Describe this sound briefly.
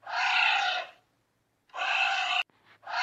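Giant anteater calls.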